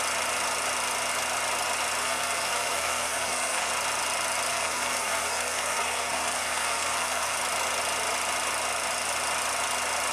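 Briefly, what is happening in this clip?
16mm film projector running: a steady mechanical whir with hiss and a few constant hum tones, unchanging throughout.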